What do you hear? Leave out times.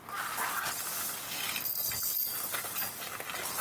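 Tent fabric rustling and crumpling as a large tent is pitched by hand, with scattered light clicks and knocks from its frame.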